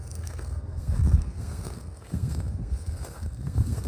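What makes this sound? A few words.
raven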